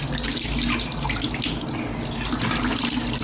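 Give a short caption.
Tap water running into a bathroom sink while cupped hands splash it onto a face in irregular splashes, rinsing off a face wash mixed with baking soda.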